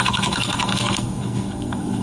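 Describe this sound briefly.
Roccat Ryos MK mechanical keyboard with linear Cherry MX Black switches being typed on rapidly. The key presses come in bursts.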